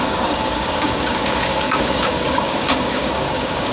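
Wooden paddle stirring broth in a large stainless-steel noodle pot: steady watery noise with a few light clicks.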